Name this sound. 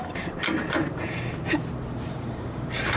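hammer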